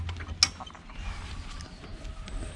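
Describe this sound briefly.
Needle-nose pliers working at the metal clip holding the deflection yoke on a CRT tube neck.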